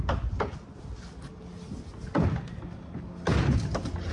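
Hollow plastic shed panels knocking and clattering as they are handled and stood upright: a few light knocks near the start, then two sharp thumps, one a little past two seconds in and a louder one about a second later.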